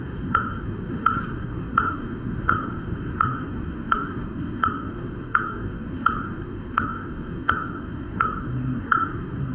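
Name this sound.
metronome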